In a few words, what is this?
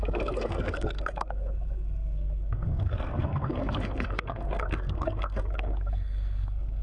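scuba bubbles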